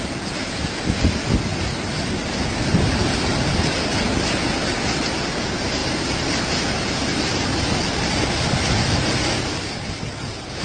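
Storm wind buffeting the microphone in gusts over a steady hiss of heavy rain and rushing floodwater. The noise eases briefly near the end.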